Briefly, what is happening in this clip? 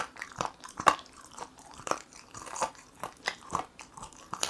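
A person chewing and biting sauce-glazed grilled chicken drumstick meat close to the microphone.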